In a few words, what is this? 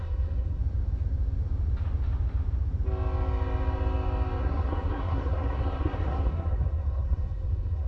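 train horn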